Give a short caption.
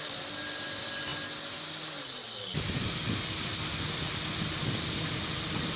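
Angle grinder with a wire cup brush running steadily against a rusty steel pruner part clamped in a vise, stripping the rust.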